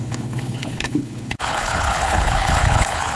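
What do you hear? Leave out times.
Boat engine running with a steady low hum.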